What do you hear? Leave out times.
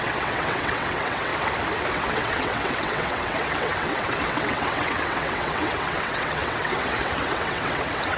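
Shallow mountain river rushing over stones in a fast riffle: a steady hiss of flowing water.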